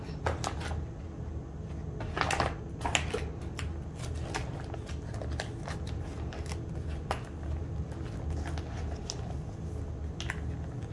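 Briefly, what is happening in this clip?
Photocards and plastic binder sleeves being handled.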